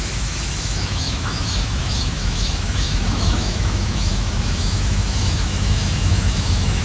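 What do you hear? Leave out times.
Summer forest ambience.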